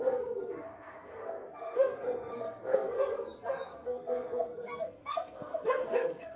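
Dogs in the kennels barking, many short barks and yips overlapping without a break.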